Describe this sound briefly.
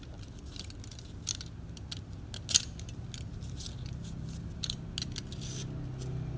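Scattered light clicks, crackles and rustles of a parcel's paper and plastic packaging being handled.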